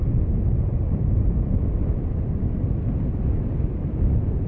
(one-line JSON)
{"title": "Pointe de Castel Erek, Pleumeur-Bodou, France - Heavy Wind from inside a raincoat [Île Grande]", "date": "2019-04-22 13:07:00", "description": "Journée. île grande. vent très fort entendu depuis l'interieur d'une veste.\nDay. île grande. heavy wind heard from inside a raincoat.\nApril 2019.\n/Zoom h5 internal xy mic", "latitude": "48.81", "longitude": "-3.59", "altitude": "7", "timezone": "Europe/Paris"}